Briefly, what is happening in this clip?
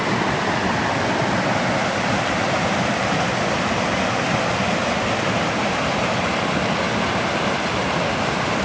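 Rocky mountain stream rushing over boulders and small cascades.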